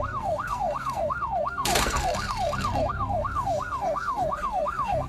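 Police car siren on a fast yelp, its pitch swinging up and down about three times a second, cutting off near the end. A sudden burst of noise comes about one and a half seconds in.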